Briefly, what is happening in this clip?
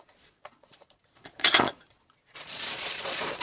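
Handling noise as a compact fluorescent bulb's plastic base and circuit board are opened and moved about.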